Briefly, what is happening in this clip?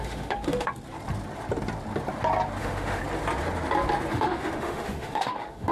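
Empty drink containers clattering and rattling in quick, irregular clicks as they are fed through a container-deposit recycling machine, with the machine's low hum running underneath.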